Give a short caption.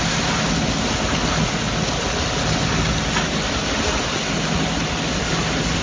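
Steady wind and water noise aboard a sailboat underway at sea, with a low, steady hum beneath it.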